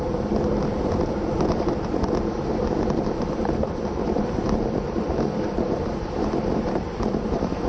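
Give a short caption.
Wind rushing over the microphone of a bicycle-mounted camera at racing speed, with tyres rolling on the asphalt and the bikes of a tight pack of racing cyclists around it: a steady rumble.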